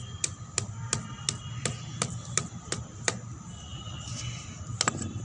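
A hand-held stone knocking on a dried badam fruit's hard shell on a concrete block to crack it, about three sharp knocks a second, stopping a little over three seconds in, with one more knock about five seconds in.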